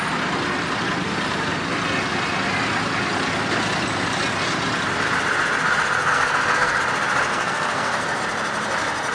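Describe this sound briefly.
Engines of vintage lorries and buses running, a steady mechanical din with people's voices mixed in.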